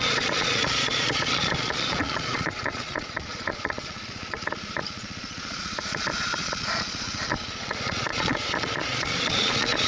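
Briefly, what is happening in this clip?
ATV engine running as the quad rides a rough dirt trail.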